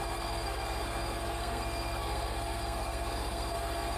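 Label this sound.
car engine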